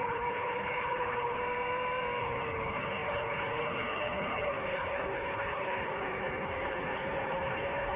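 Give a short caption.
Quadcopter drone's propellers and motors whining in a steady multi-tone hum.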